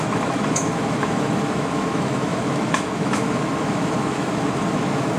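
Steady whirring of a desktop PC's cooling fans as the machine boots, with a few light clicks about a second and three seconds in.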